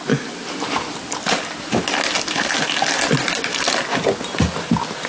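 Crinkly packaging of a dog's Christmas treat stocking being handled, rustling in irregular crackles that grow busier after about two seconds.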